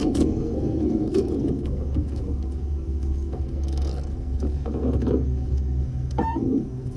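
Small electric trolling motor humming steadily, dropping away about six seconds in, with scattered light clicks and a short rising call near the end.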